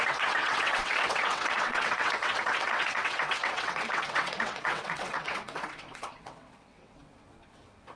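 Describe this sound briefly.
A small audience applauding.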